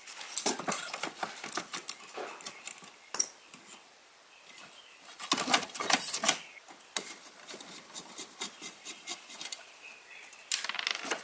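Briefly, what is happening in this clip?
Metal parts being handled: irregular clinks, knocks and short scrapes.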